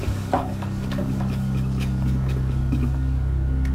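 A man crying softly, with a short sob or sniff about half a second in and fainter ones after, over a steady low hum.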